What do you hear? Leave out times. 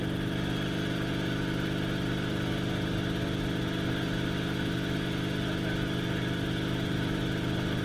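Light helicopter in steady flight heard from inside the cabin: engine and rotor drone evenly, with a constant hum that does not change in pitch or level.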